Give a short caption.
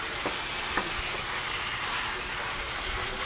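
Water hissing from a hose spray nozzle, spraying steadily onto a wet dog's coat and a plastic grate.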